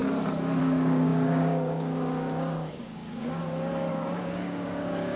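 Off-road race trucks' engines running at speed, held at fairly steady revs; the engine sound drops away briefly about two and a half seconds in before coming back.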